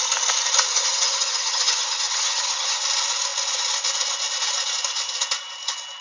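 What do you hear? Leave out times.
Recorded engine sound of a scale model Mosquito's twin-engine sound module, played through a tiny speaker: a thin, hissy running noise with no bass. It fades as the engines wind down toward shutdown.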